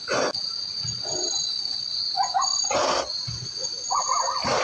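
Crickets chirping steadily, with a sow in labour breathing noisily: three hissing breaths, about half a second in, about three seconds in, and near the end.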